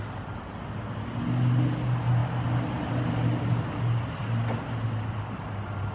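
Engine hum of a passing road vehicle, swelling about a second in and dying away near the end, with a faint high whine above it.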